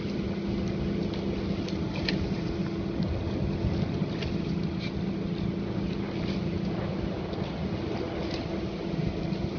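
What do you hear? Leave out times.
Outboard motor of a coaching launch running steadily at cruising speed, a constant low hum, with wind buffeting the microphone.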